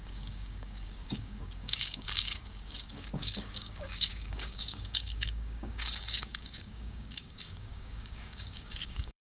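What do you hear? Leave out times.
A small lime squeezed by hand over chopped banana.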